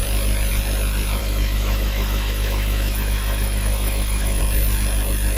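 Steady low electrical hum with a ladder of overtones and a faint hiss underneath: the background noise of the recording, unchanging throughout.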